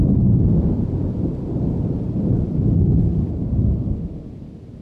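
Deep rolling rumble that swells twice and dies away near the end.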